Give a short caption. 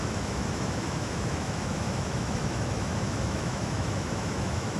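Small mountain-creek waterfall heard up close: water rushing and splashing over rocks in a steady, unbroken rush.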